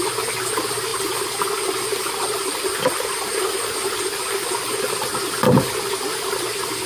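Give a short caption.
A few sharp knocks as a bunch of green bananas is handled and chopped with a machete.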